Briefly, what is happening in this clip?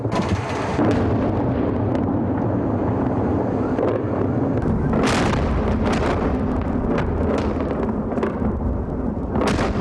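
Heavy aerial bombardment of a city at night: a constant deep rumble of bomb explosions with many sharp cracks and bangs.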